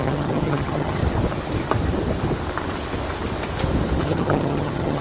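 Wind buffeting the microphone while riding along a gravel track, with a steady low rumble from the tyres on the gravel and a few faint small ticks.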